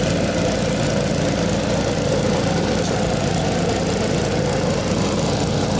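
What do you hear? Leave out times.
Small portable petrol engine of a rail-welding unit running steadily at a constant speed, while the rail joint is being heated at the mould.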